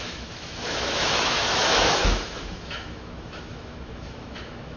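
Plastic packaging wrap rustling and crinkling as it is handled, loudest for about a second and a half, ending in a low thump a little over two seconds in; a few faint taps follow.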